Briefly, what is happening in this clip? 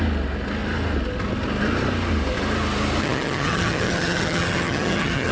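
Can-Am Renegade XMR 1000 ATV's V-twin engine running steadily while riding, its pitch rising and falling with the throttle.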